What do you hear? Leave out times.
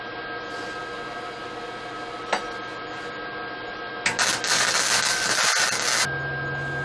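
Wire-feed welder laying short tack welds and beads on the mini bike's steel tubing frame.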